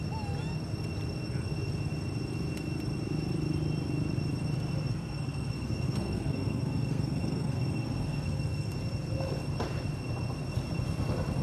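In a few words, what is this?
vehicle engine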